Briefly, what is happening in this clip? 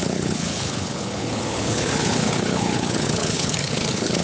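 Many ride-on racing lawn mower engines running together in a dense, loud drone.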